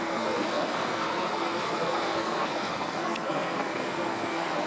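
Steady rush of river water along a moving boat, with a low engine hum beneath it; a short high chirp falling in pitch about three seconds in.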